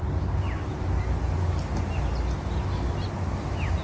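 Steady low background rumble with a few short, falling bird whistles, one about a second in and one near the end.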